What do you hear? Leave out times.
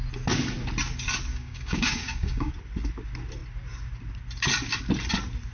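Wooden practice spears clacking against each other and against wooden shields in sparring, a long run of sharp, irregular knocks.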